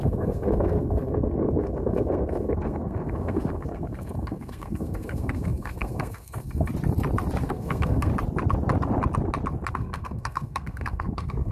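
Hoofbeats of a gaited tobiano gelding ridden on a paved driveway: a quick, even clip-clop of shod hooves on hard surface, sharper and clearer from about halfway through.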